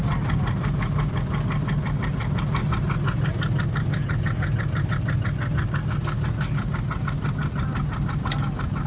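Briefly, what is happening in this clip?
Vintage John Deere tractor engine running steadily, with an even, rapid firing beat.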